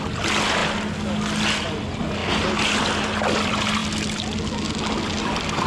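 Small sea waves washing up over a pebble beach and running back through the stones, in several surges a second or so apart; the strongest comes about half a second in. A steady low hum runs underneath.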